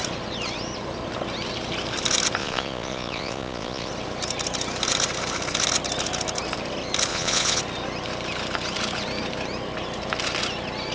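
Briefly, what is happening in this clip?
Small birds calling.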